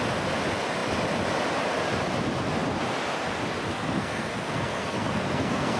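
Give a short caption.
Surf breaking and washing in a steady loud rush, with wind buffeting the microphone.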